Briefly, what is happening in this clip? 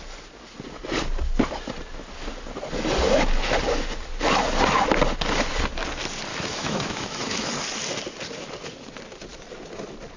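Handling noise at a dog sled's fabric sled bag.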